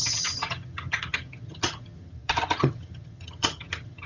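Typing on a computer keyboard: short irregular key clicks in small runs with brief pauses between them.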